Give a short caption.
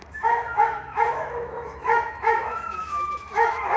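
A dog barking and yipping in repeated short bursts, with a few longer, higher calls.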